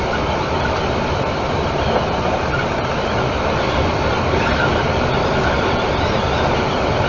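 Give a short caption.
Steady engine and road noise of a Temsa Maraton coach cruising on a motorway, heard from inside the passenger cabin, with a couple of brief faint squeaks.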